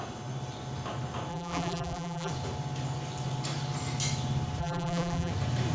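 Scattered light clicks and taps of hands and tools working on a window-type air conditioner's metal casing, with a sharper tick about four seconds in, over a steady low machine hum.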